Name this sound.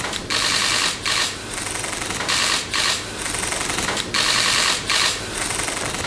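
camera shutter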